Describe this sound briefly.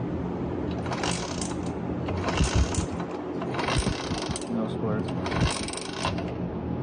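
A 1967 Gilera moped's engine and pedal drive being spun over by hand without firing.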